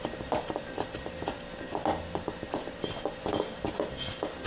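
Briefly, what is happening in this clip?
Silicone spatula mixing shredded imitation crab sticks in a bowl.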